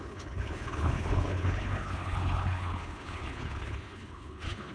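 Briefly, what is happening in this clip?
Belarus MTZ-820 tractor's four-cylinder diesel engine running steadily, a low drone with a few brief dips in level, as the tractor sits stuck in deep mud.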